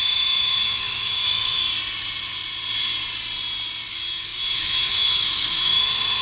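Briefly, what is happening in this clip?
Radio-controlled model helicopter flying, its high-pitched whine rising and falling in pitch and loudness as it manoeuvres.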